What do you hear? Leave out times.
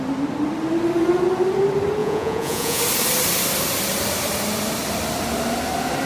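Keisei 3600 series field-chopper-controlled electric train accelerating away from an underground platform. Its motor and gear whine rises steadily in pitch as it gathers speed over a rumble of wheels.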